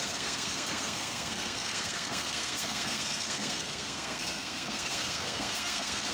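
Passenger train coaches rolling past close by: a steady rumble of steel wheels on the rails, with occasional clacks over the rail joints.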